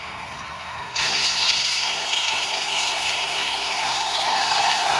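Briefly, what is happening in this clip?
Electric sawmill saw running and cutting through timber, a loud, steady, high-pitched noise.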